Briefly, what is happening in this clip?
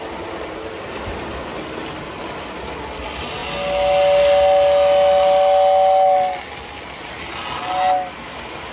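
O-scale model steam train running over the track with a steady rumbling hiss.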